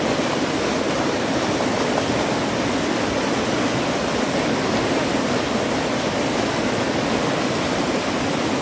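Steady rushing of a fast-flowing mountain river, an even wash of water noise with no breaks.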